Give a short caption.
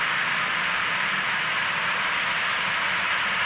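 Steady hiss of TV static, the noise of a lost cable signal.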